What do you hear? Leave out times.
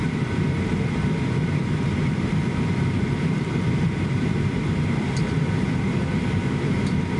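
Steady cabin noise inside a Boeing 737-800 during pushback: a constant low rumble with a thin, steady high whine over it.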